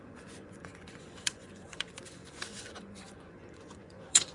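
Hands handling a card-and-fabric journal and small metal binder clips: scattered light clicks and taps, then one sharp, loud metal click near the end as a binder clip is taken off.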